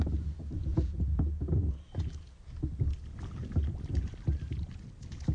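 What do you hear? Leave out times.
Irregular heavy thumps and knocks from a bass boat's deck and hull as a hooked fish is fought and netted beside the boat, with scattered sharper clicks and rattles from the landing net and gear.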